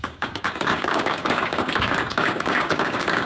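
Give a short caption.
Audience applauding.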